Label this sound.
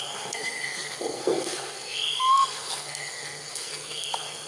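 animal calls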